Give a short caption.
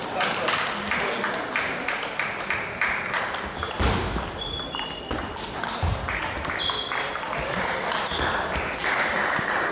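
Table tennis balls clicking and pinging on tables and bats from rallies elsewhere in a sports hall, over a background of chatter.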